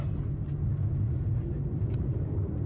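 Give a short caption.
Cabin noise inside an Airbus A340 close to the ice near landing.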